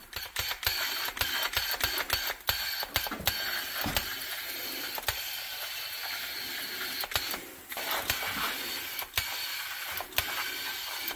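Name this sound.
paint spray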